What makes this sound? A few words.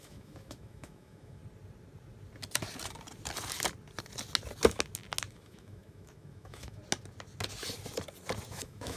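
packaging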